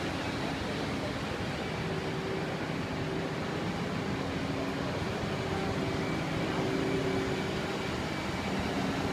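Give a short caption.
Komatsu PW180 wheeled excavator running, its diesel engine steady under a whine that comes and goes as the hydraulics swing and lift the boom.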